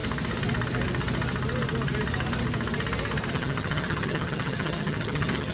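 A historic race car's engine running steadily at low revs, with a fast, even firing beat.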